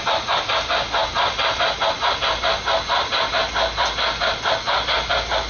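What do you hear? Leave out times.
Steam-locomotive chuffing from a Märklin H0 model steam locomotive's sound.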